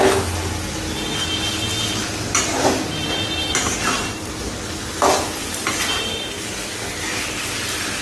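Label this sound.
stirring pan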